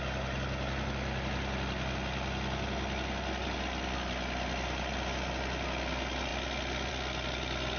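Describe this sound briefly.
Caterpillar D6D bulldozer's six-cylinder diesel engine running steadily as the dozer pushes wet clay, with a brief dip in the engine note late on.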